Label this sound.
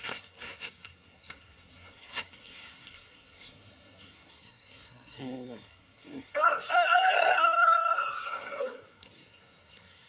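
rooster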